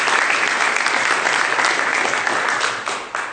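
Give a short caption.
Audience applauding.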